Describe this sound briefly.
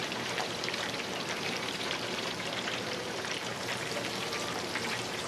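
Breaded cutlets deep-frying in a commercial fryer: a steady sizzle of hot oil.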